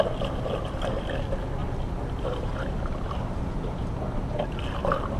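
Liquid pouring from a jug into a funnel in a car's cooling system, with soft, irregular gurgles as it drains through, over a steady low background rumble.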